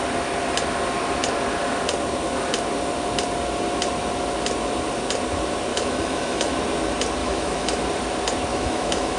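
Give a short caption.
Chinese 5 kW planar-style diesel air heater running.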